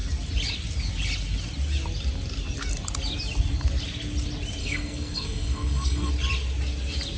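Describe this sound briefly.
Outdoor ambience of birds chirping and calling on and off over a low rumble.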